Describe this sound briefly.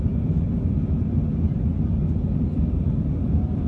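Airbus A320 cabin noise in flight shortly after takeoff: a steady, loud, low roar of the engines and airflow, with a faint steady tone above it.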